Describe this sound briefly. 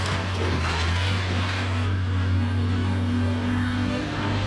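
A large vehicle engine running steadily throughout.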